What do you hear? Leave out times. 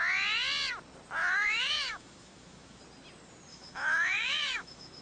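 An animal's calls.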